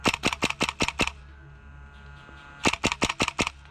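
GHK AK-74 gas blowback airsoft rifle, fed from an HPA-tapped magazine, firing shots in quick succession, each a sharp crack-and-clack of the blowback bolt. There are two strings of about six shots at about five a second, and another shot starts near the end.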